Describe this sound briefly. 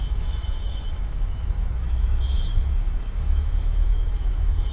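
Loud outdoor background noise: an uneven low rumble that rises and falls throughout.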